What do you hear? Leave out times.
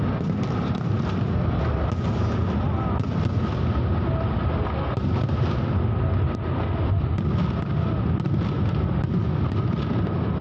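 Aerial fireworks display: many shells bursting overhead in a dense, continuous barrage of booms and bangs with no pause.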